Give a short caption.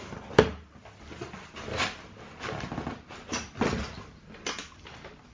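A shoe box being handled and opened: irregular knocks, taps and scrapes of cardboard, with rustling.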